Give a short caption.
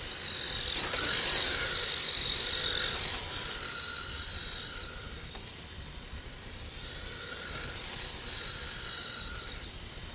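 HPI E10 RC drift car's electric motor and drivetrain whining high, the pitch rising and falling with the throttle as it drives and drifts; the whine is loudest as the car passes close. Two sharp knocks cut in.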